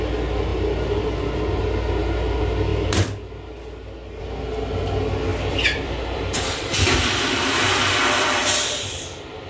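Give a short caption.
Long Island Rail Road M9 railcar toilet flushing.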